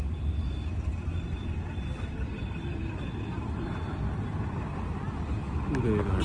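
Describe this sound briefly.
Indistinct voices of people talking nearby over a steady low rumble of background noise.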